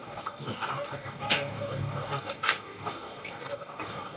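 Small plastic toy pieces clicking and tapping together as they are handled, in scattered light knocks with a few sharper clicks.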